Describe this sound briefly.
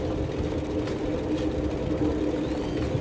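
Wind and tyre noise from a bicycle rolling along an asphalt road, heard from a camera mounted on the bike, with a steady hum that does not change throughout.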